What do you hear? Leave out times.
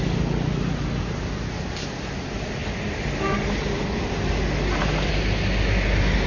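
Street traffic.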